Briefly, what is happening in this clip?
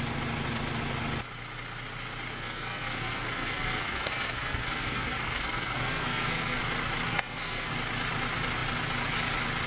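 Truck engine idling steadily, powering the truck-mounted crane that holds the shell.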